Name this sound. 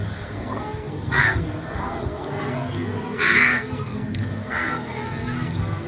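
crow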